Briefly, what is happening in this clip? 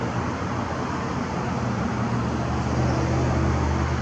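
Road traffic noise.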